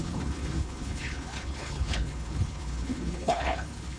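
Coconut roti dough slapped and pressed by hand onto a hot stone griddle: a few short slaps and scrapes over a steady low hum.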